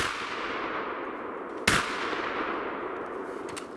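Two gunshots from a hunting gun, fired at a crossing roe deer, the second a little under two seconds after the first; each leaves a long echo rolling off through the forest.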